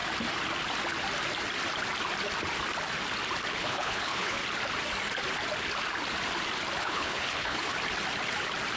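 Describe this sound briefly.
A steady rush of running or falling water, even and unbroken.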